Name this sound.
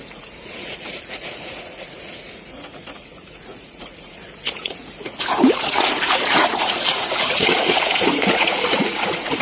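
water splashing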